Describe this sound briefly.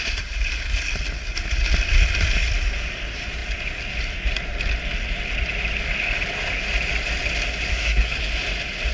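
Dogsled running behind a six-dog team: a steady hiss of the sled and the dogs' feet over snow, with wind rumbling on the microphone.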